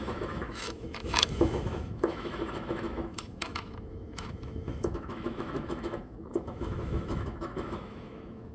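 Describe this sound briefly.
A metal coin scratching the coating off a paper scratch-off lottery ticket in irregular, repeated short strokes.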